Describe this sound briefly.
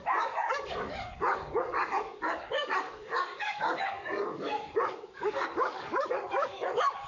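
Many dogs barking and yipping together in a busy, overlapping chorus.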